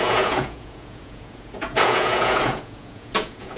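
Bernina sewing machine stitching a skirt hem in two short runs, the first stopping less than a second in and the second lasting under a second about halfway through, with one sharp click near the end.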